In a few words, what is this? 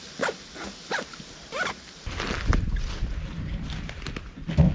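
animal call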